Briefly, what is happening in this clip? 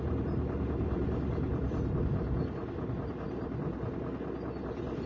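Heavy diesel earthmoving machines working: a hydraulic excavator and a crawler bulldozer, with a steady, deep engine rumble.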